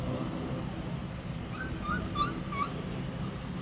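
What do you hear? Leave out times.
Steady low rumble of a running vehicle.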